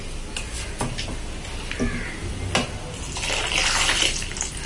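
Thick milk custard being poured from a steel pot into a steel bowl of cut fruit, with a soft pouring and splashing that swells about three and a half seconds in. A few light clicks of a spoon against the metal come in between.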